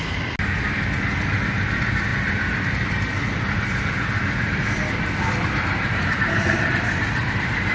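Steady rumble and hiss of a train running on an HO-scale model railroad layout, starting abruptly about half a second in.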